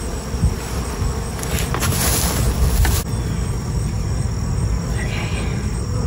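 Honeybees buzzing around an open hive: a faint, steady hum. A brief hiss comes about one and a half seconds in.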